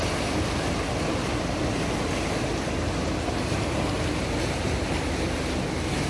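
The Kampar River's tidal bore (the Bono) surging upstream: a steady rush of churning, turbulent floodwater and breaking wave crests.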